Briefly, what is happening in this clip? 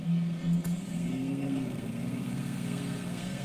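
Rally cars' engines running and revving as they pull away one after another, the pitch rising and falling as each one accelerates past.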